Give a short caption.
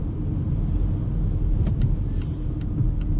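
Cabin sound of a Volvo XC40 B3 driving slowly on wet roads: a steady low rumble of the 2.0-litre four-cylinder petrol engine and tyres.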